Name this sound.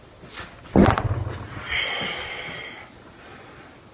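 body landing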